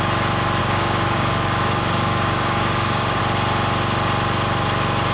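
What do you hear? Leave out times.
Kohler engine of a Toro LX460 lawn tractor running steadily.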